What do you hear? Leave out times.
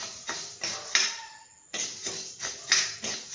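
Coriander seeds being stirred and scraped with a spatula around a dry iron kadai, the seeds rattling against the pan during roasting.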